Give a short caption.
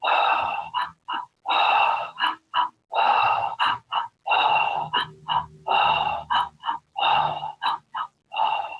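A woman breathing rapidly and forcefully in and out through her mouth, a quickened 'fire' breathwork pattern.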